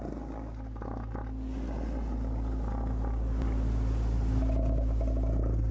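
Bull elephant seal bellowing: a deep, engine-like call made of rapid pulses, growing louder.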